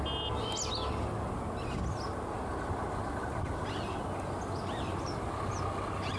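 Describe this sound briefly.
Small birds chirping, with many short, sharp calls scattered all through, over a steady background rush of outdoor noise.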